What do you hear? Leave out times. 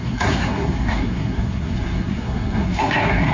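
Welded-wire steel fence panel knocking and clattering as it is carried and pushed into the cargo box of a rental moving truck.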